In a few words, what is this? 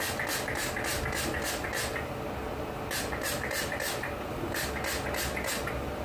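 spray bottle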